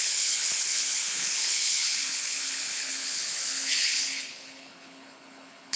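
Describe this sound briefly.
A 5-axis abrasive waterjet's high-pressure jet hissing loudly as it cuts an aircraft door frame, over a steady low hum.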